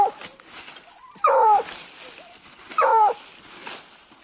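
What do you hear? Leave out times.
A hunting dog barking at quarry holed up in its burrow.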